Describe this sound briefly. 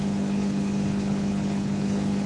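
Steady electrical hum, a low, even buzz with several overtones, as from mains interference in the call's audio line.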